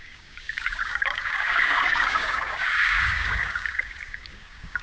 Saugatauk Dunes State Park, Holland, Michigan, USA - Saugatuck Dunes State Park
Hydrophone recording within waves breaking on beach.